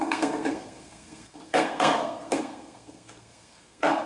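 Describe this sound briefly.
Small screwdriver tightening a terminal screw on a 10 amp solar charge controller to clamp a wire: several sharp clicks and knocks of the driver and plastic case, spread unevenly with quiet between them.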